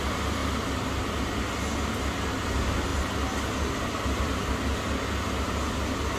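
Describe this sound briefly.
Steady low background rumble.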